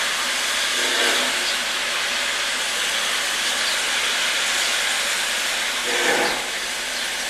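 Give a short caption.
Steam locomotive hissing steadily, with a handful of heavy exhaust chuffs that come closer and closer together as it starts to pull away.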